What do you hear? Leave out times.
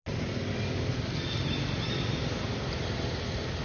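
Steady low rumble.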